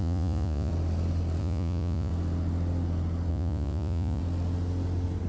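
Sharmax SN-280 snowmobile engine running steadily at a constant cruising pace, heard from on board while riding.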